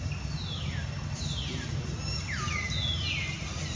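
A steady low rumble with several high, whistled animal calls over it, each sliding down in pitch, bunched in the middle.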